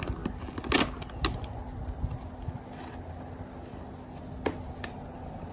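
Plastic clamshell produce container being snapped open and handled: a sharp plastic snap about a second in, a smaller click just after, and another click near the end, over a faint steady hum.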